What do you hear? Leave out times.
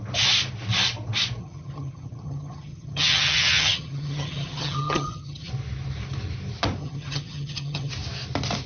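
Hands kneading a ball of dough on a large floured wooden board: rubbing and pressing, with scattered knocks of wood.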